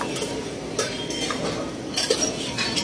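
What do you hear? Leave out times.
Dishes and metal utensils clinking at a buffet: a scattered run of sharp clinks over steady room noise.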